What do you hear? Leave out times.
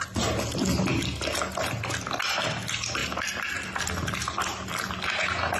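Dog chewing raw meat and smacking its lips: a dense run of quick, uneven clicking mouth sounds.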